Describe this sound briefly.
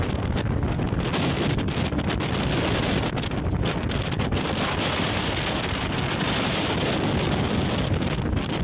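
Wind blasting on the microphone atop a moving BTR-80 armoured personnel carrier, with the vehicle's engine and tyre noise underneath; a loud, steady rush throughout.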